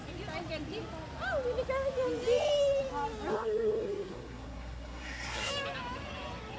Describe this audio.
Soundscapes > Urban
Camp John Hay - General Ambience
This audio recording is included in the Camp John Hay Sounds Collection for the General Ambience Series pack. This recording, which immerses listeners in an authentic and richly textured soundscape, was done at Camp John Hay, a historic, pine-forested former U.S. Military Base in Baguio, Philippines, which has now been converted into a popular mixed-use tourist destination. The recording was made with a cellphone and it caught all the elements of nature and humans present at the site, such as the gentle rustling of pine needles swaying with the wind, birds calling from afar, visitors walking on gravel pathways, conversations being discreetly carried out, leaves flapping from time to time, and the quiet atmosphere of a high-up forested environment. These recordings create a very lifelike atmosphere that is very wide in usage from teaching to artistic work, and even in the background to just relaxing.
ambience, atmospheric, audio, background, cinematic, design, destination, environment, environmental, forest, game, location, mixed-use, mobile, natural, nature, pine, quiet, recording, scenic, site, sound, sounds, tourist, trees